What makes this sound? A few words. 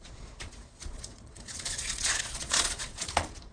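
foil wrapper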